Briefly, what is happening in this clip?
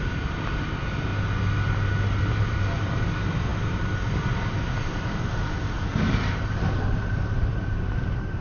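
Steady low rumble of distant city traffic.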